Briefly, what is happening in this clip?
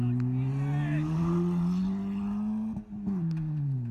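Ford Puma's engine revving hard, rising and falling again and again, as the car slides around on loose dirt, with tyre and dirt noise underneath.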